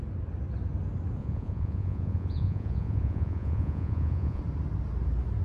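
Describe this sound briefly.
City street ambience.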